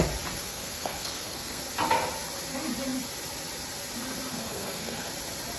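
Pot of gumbo simmering with a faint steady hiss. A slotted spatula taps against the stainless steel stockpot at the very start, and there is one short knock about two seconds in.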